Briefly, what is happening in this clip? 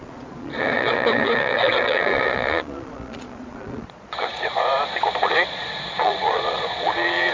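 Air traffic control radio transmissions heard over a scanner: thin, tinny radio voices in separate calls with short gaps between them. They begin after a brief silence.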